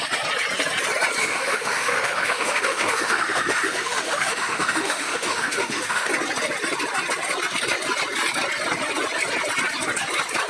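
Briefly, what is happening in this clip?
Steady running water and splashing as goat intestines and tripe are rinsed by hand in aluminium pots.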